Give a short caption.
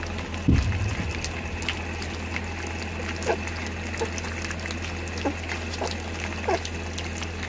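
A litter of puppies lapping and slurping soft wet mash from a shared round metal feeding bowl, with many small wet clicks.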